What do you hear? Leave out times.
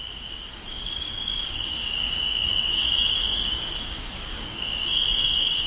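Crickets trilling.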